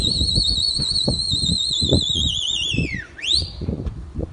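A pigeon flyer's loud, high whistle to the circling flock: a held note that warbles, drops steeply in pitch about three seconds in, then a short rising whistle. Irregular low rumbling runs underneath.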